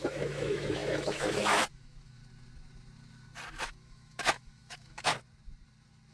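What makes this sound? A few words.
shovel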